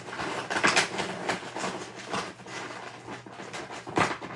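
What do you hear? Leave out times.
Small paperboard cube boxes being handled and packed into a larger cardboard box: irregular scraping, rustling and light knocks of cardboard.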